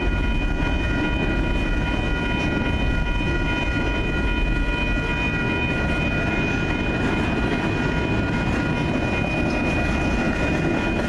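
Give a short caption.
Double-stack intermodal container freight train rolling steadily through a grade crossing, a continuous rumble and clatter of wheels on rail. Steady high ringing tones from the crossing's warning bell sound over it throughout.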